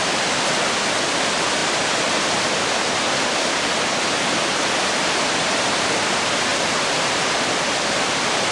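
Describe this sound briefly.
Waterfall on the Yellowstone River plunging over its rock lip: a loud, steady, unchanging rush of falling water.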